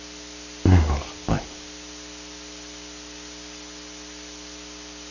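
Steady low electrical hum in the microphone feed during a pause in the prayer, with a brief soft vocal sound about half a second in and a shorter one just after.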